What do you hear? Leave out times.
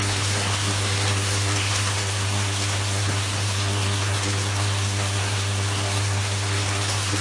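Large multi-tier rock-style waterfall fountain running: water trickling and splashing steadily down several cascading tiers into its basins, with a steady low hum underneath.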